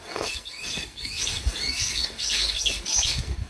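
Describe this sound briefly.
A songbird singing a quick, repeated series of high chirping phrases, one after another.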